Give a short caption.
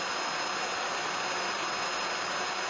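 Drill driving a Flexshaft drain-cleaning cable that spins inside a clogged sink drain pipe. The motor runs steadily with a whine.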